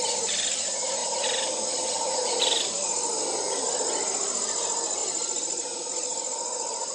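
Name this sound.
insects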